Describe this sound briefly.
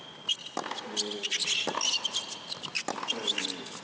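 Long tennis rally on an indoor hard court.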